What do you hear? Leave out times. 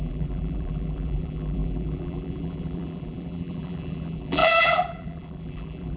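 The running noise of a GTW 2/6 diesel railcar heard from inside the passenger cabin, a steady low rumble.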